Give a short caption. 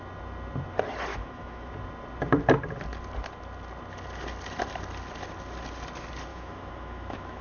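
Plastic wrap being torn and crinkled off a cardboard box of trading cards, with handling rustles.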